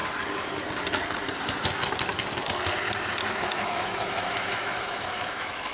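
Hornby Class 153 OO gauge model railcar running along the track: a steady motor hum with scattered clicks from the wheels on the rails, fading a little near the end. It runs smoothly with no grinding, as a new model that still needs running in.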